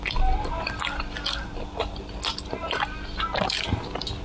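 Close-miked chewing of braised pork belly: a scatter of short, irregular mouth clicks and smacks.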